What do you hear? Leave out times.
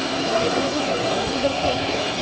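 Ambience of a near-empty open-air cricket stadium.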